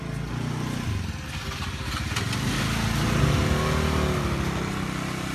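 Motor scooter engines running close by; one scooter pulls away beside the listener, its engine loudest and changing pitch about three and a half seconds in.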